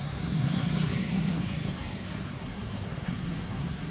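An engine running steadily, with a low rumble that swells from about half a second to one and a half seconds in.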